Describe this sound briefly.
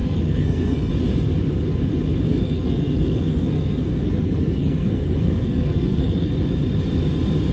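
Steady cabin noise of an Airbus A321neo airliner in flight: a loud, even low rumble of engines and airflow, with a few faint steady whining tones above it.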